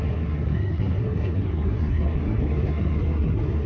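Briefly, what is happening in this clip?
Steady low rumble of outdoor city background noise, even in level throughout, with no clear sound from the cat.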